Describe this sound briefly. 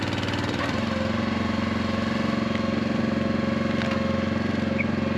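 Split-Fire 2265 log splitter's small gas engine running steadily.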